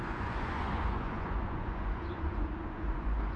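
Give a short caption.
City street traffic: cars passing through an intersection, each swelling and fading over a steady low rumble.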